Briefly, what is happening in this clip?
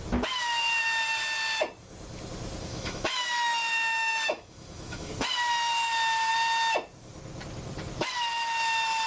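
Handheld pneumatic air tool backing out oiled-up screws on the intake side of an Evinrude V-6 outboard.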